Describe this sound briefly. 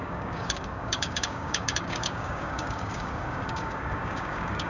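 Jet engine noise from an Airbus A300-600ST Beluga's two General Electric CF6-80C2 turbofans on final approach.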